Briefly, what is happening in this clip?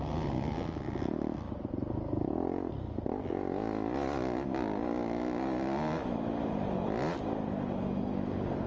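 2017 Yamaha YZ250F's 250 cc four-stroke single-cylinder engine being ridden hard, its pitch rising and falling over and over as it revs up and shifts.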